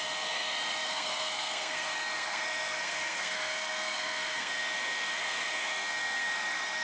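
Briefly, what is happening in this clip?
Handheld heat gun blowing hot air across a painted surface: a steady rush of air with a thin, steady high whine.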